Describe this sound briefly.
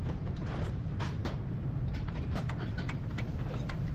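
Hand ratchet wrench clicking in short irregular runs on a suspension nut, over a steady low drone.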